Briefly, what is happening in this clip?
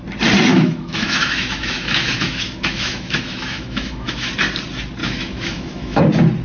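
Knocks and clatter of things being handled and set down on a bathroom counter.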